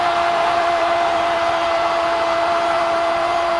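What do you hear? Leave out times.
A football TV commentator's long goal call.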